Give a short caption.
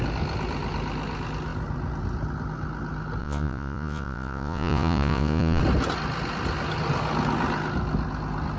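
Turbocharged diesel engine of a Doosan 255LC-V track excavator idling steadily at a constant pitch, heard up close with the engine compartment open.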